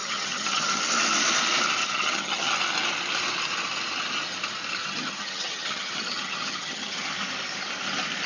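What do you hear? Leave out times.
Battery-powered toy trains running on plastic track: a steady whirring and rattling of small motors, gears and plastic wheels, swelling louder a few times as a train passes close.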